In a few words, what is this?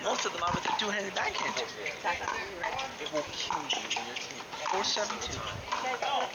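pickleball paddle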